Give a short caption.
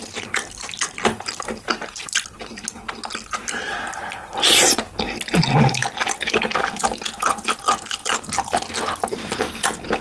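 Close-miked chewing and wet mouth smacking of a person eating spicy stir-fried squid, with many small clicks and smacks throughout.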